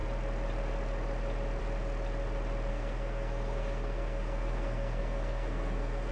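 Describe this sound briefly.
Concrete mixer truck running steadily while it discharges concrete down its chute, a constant whine held over the engine. Three brief sharp clicks stand out.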